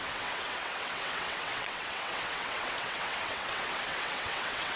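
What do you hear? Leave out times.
Water rushing over the rocks of a shallow river and small waterfall cascades.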